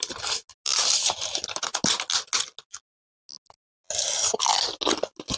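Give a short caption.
Panipuri (golgappa) being eaten close to the microphone: crisp hollow puri shells cracking and crunching, with chewing. It comes in irregular bursts with short pauses between mouthfuls.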